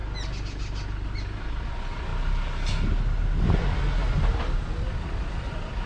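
A bird calling with quick, repeated down-slurred chirps that fade out in the first second and a half. After that a low, uneven rumble grows louder, with a single click about three seconds in.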